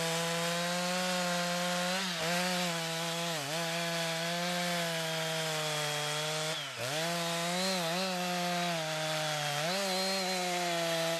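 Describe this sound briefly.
Husqvarna 357XP two-stroke chainsaw running at high revs while cutting into the base of a standing tree trunk.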